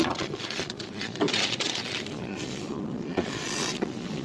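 Scattered metal knocks and clinks with scuffing and rustling as a new front strut-and-coil-spring assembly is worked into place and its bolts are fitted. Three sharp knocks stand out: one right at the start, one about one and a half seconds in, and one past the three-second mark.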